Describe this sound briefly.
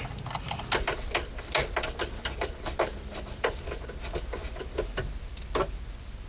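Irregular small metallic clicks and scrapes of a screwdriver turning and seating a terminal screw on a breaker panel's bus bar, clamping down a bare ground wire, over a faint low hum.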